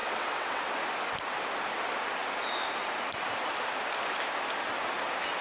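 Steady rush of river current flowing over a rocky bed, with two sharp clicks about two seconds apart, and a few brief high chirps near the end.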